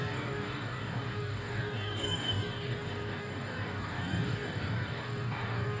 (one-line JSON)
{"title": "Stadtkern, Essen, Deutschland - essen, forum for art & architecture, exhibition", "date": "2014-06-17 15:30:00", "description": "Inside the ground floor exhibition hall of the forum for art and architecture during the intermedia sound art exhibition Stadtklang//: Hörorte. Excerpt of the sound of the multi-channel composition with sound spaces of the city Essen.\nProjekt - Klangpromenade Essen - topographic field recordings and social ambience", "latitude": "51.46", "longitude": "7.01", "altitude": "81", "timezone": "Europe/Berlin"}